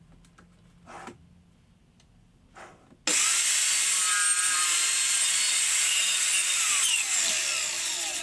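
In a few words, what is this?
mitre saw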